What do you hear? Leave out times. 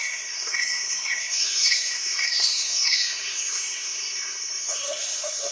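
Birdsong: several birds calling at once, with repeated high chirps and falling whistles over a steady background hiss.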